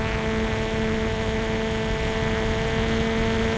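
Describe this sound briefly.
Propeller aircraft's engine and propeller drone, heard from an onboard camera, holding one steady pitch with a rush of air underneath.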